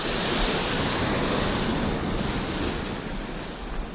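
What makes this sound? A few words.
ocean surf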